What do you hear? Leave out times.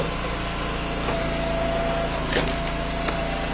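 Eastonmade Ultra gas-engine hydraulic log splitter running steadily as sassafras rounds are split.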